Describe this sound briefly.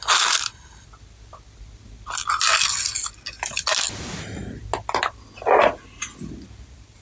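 Small plastic toy containers being handled and opened.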